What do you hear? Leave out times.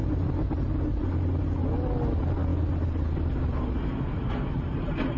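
Steady engine and road noise of a moving car, a low hum under a rushing haze.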